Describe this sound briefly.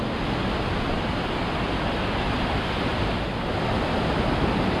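Surf washing onto a sandy beach: a steady, even rush of breaking waves.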